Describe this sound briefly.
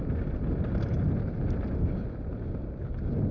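Wind rushing over an action camera's microphone as a mountain bike descends a dirt trail at speed, with steady tyre rumble and a few sharp clicks and knocks from the bike.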